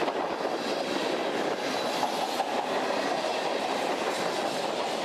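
Freight cars of a mixed freight train, tank cars and covered hoppers, rolling past close by: a steady rumble of steel wheels on the rails with light clicking over the rail joints.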